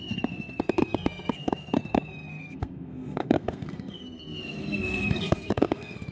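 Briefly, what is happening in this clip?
Pyrotechnic display.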